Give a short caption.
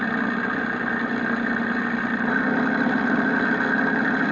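Simulated P-51 Mustang piston-engine idle played through the model's Mr. RC Sound V4.1 speakers, steady while the propeller turns slowly on the ground.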